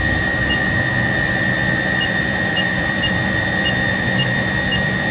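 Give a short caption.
Haas TL-1 CNC lathe spindle running steadily at 1,500 RPM, giving a constant high-pitched whine over a low hum.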